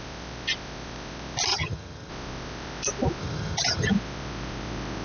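A handful of faint computer mouse clicks, irregularly spaced, some in quick pairs, over faint room tone.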